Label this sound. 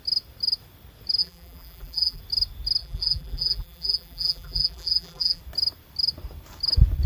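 cricket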